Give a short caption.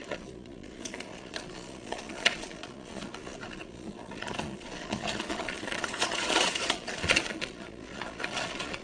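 Paper inner bag of a cornstarch box crinkling and rustling as it is handled and opened.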